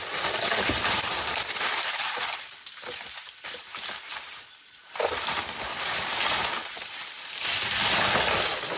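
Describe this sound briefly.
Leaves and undergrowth rustling as large leaves are cut and handled by hand.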